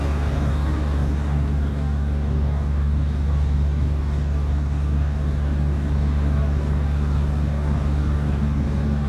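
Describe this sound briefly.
Engine of construction-site plant running steadily.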